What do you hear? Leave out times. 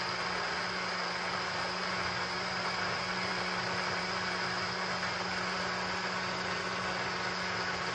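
KitchenAid Diamond blender motor running on its purée setting, blending a thick smoothie of oats, coconut milk and greens.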